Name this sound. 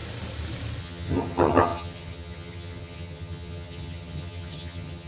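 frying pan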